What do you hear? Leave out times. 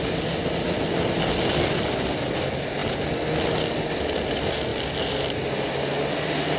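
Snowmobile engine running under way, its pitch rising and falling with the throttle.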